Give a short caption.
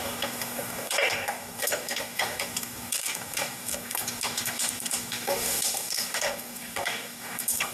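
Irregular metallic clicks and clinks of a wrench on the fuel injection line nuts of an 8.3L Cummins diesel, closing the lines back up after bleeding air out of them, over a steady low hum.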